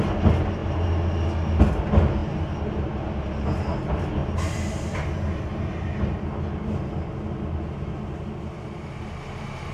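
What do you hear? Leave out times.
Single-car diesel railcar braking into a station, its wheels clicking over rail joints and points.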